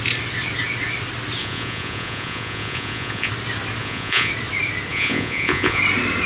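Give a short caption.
Diana 48 spring-piston side-lever air rifle being cocked and loaded between shots.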